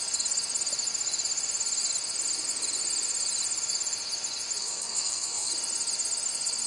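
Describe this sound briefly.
Dusk chorus of crickets and other insects: steady high-pitched trilling and fast pulsing, several singers overlapping.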